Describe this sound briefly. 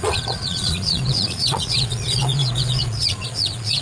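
Young chicks peeping continuously in quick high cheeps.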